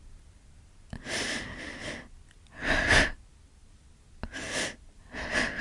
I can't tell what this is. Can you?
First, heavy breath, then cries of suffering.
Woman in pain.
Recorded with my AT-2035 and my Tascam.
September 2022